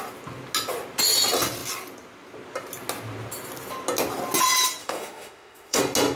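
A metal ladle stirring thick chicken curry in a metal pot. It clinks and scrapes against the pot's sides in a run of uneven knocks, the loudest about four and a half seconds in with a brief ring.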